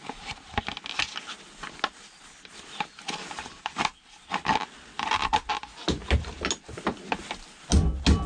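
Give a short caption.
Electric fan's motor and white plastic housing being handled and worked apart by gloved hands: a run of small clicks, knocks and scrapes of plastic and metal.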